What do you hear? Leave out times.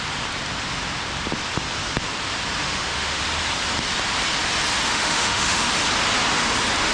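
Heavy rain pouring on a city street, a dense, steady hiss.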